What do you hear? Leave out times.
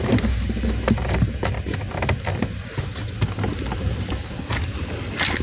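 Plastic lower dashboard trim panel of a Land Rover being pried and worked loose by hand: irregular sharp clicks, knocks and scrapes of trim clips and plastic.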